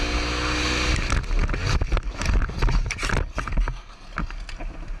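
Motorcycle engine running with wind rush at highway speed. About a second in, a quick run of loud knocks and scrapes lasting a couple of seconds, the sound of the bike going down in a crash; quieter after that.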